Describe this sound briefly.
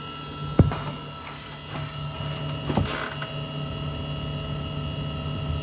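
A steady low hum with a faint steady whine above it, broken by four sharp knocks or clicks.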